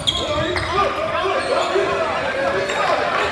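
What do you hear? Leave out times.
Basketball dribbled on a hardwood court during play, with sneakers squeaking and players' and spectators' voices in a large gym.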